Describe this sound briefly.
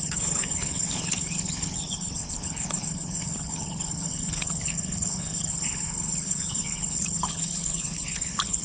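Insects chirring steadily at a high pitch, with a few short sharp clicks scattered through.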